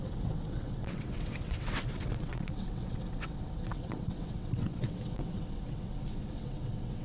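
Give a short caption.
Close-miked paper-craft handling: a paper tag, wax seal and ribbon moved and rubbed about on a desk, giving scratchy rustles and scrapes with small taps.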